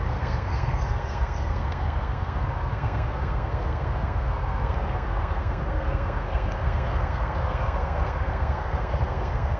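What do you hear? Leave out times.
Steady outdoor background at a field edge.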